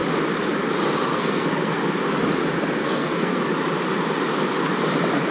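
Steady rushing of river water pouring over a weir, with some wind on the microphone.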